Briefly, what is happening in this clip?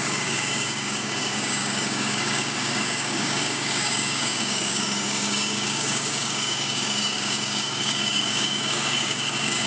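Custom-built six-foot band saw mill running steadily as its blade cuts lengthwise through a fir log: a constant machine drone with high, steady whining tones on top.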